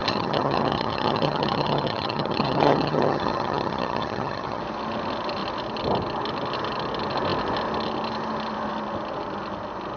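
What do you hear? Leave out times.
Motorcycle running at low speed, with a few knocks from bumps.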